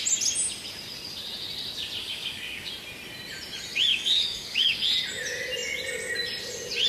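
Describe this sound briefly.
Several songbirds singing in repeated bursts of quick, high chirping phrases.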